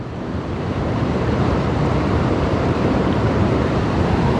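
Creek water rushing over rocks in a small cascade: a steady, even rush that fades in over the first second or so.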